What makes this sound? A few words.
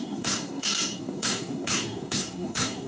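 hammer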